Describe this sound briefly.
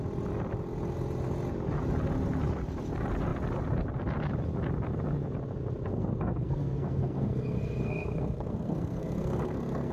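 Motorcycle engine running on the move, its pitch drifting up and down with speed.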